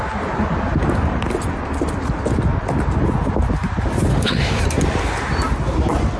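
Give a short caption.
Footsteps and handling clicks as an aluminium-framed glass door is pulled open.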